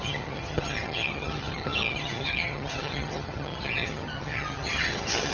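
Rosy-faced lovebirds chirping: a run of short, high chirps, with one sharp click about half a second in.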